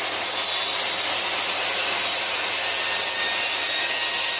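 Circular saw running on a guide rail, cutting through sheet board. The sound is a steady, hissy cutting noise at an even level.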